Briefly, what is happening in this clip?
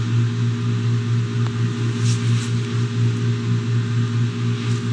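Steady low electrical or mechanical hum over a light hiss, unchanging throughout.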